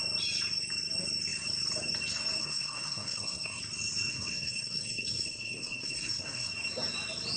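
Insects trilling steadily at one high pitch, with faint scattered rustles.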